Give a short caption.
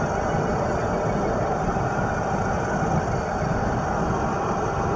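Steady rush of wind across a bicycle-mounted camera's microphone while riding along a road, with tyre noise on the asphalt.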